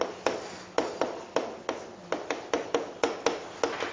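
Chalk writing on a chalkboard: an irregular run of sharp taps, about four a second, as each stroke lands, each tap trailing off in a short scrape.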